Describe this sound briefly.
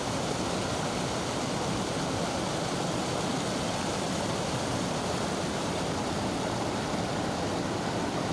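Rocky mountain stream rushing steadily over boulders and small cascades.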